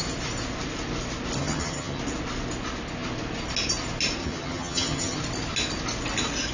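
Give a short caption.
Close-up eating sounds: chewing and smacking near the microphone, with short clicks of forks on plastic plates coming in irregular clusters.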